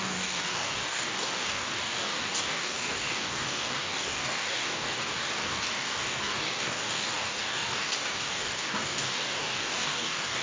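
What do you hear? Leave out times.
Steady rain falling, an even hiss with scattered small ticks of drops.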